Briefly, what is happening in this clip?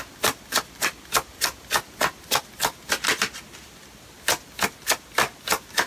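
Deck of tarot cards shuffled overhand.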